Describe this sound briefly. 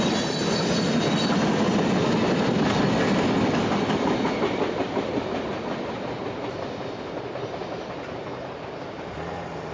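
Freight train's gondola cars rolling past, wheels clacking over the rail joints, with brief high wheel squeals.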